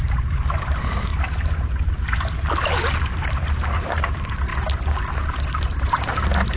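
Shallow flood water trickling over a muddy dirt road, with scattered small clicks and crackles over a steady low rumble.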